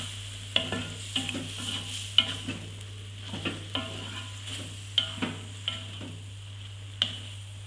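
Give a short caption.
Stir-frying mustard greens, tofu and egg in a wok: a spatula scraping and knocking against the pan again and again, irregularly, over a steady sizzle.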